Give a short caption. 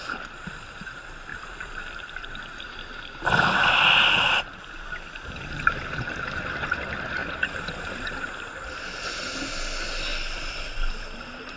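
Scuba regulator breathing underwater, heard through a GoPro's waterproof housing.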